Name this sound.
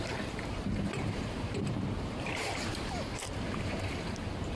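ambience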